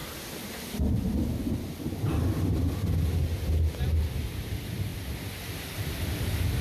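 Thunder rumbling, breaking in suddenly about a second in and rolling on in low waves, over steady heavy rain.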